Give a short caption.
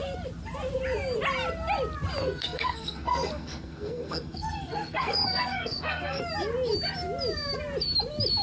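Young puppies whining and yelping, with many short high cries overlapping.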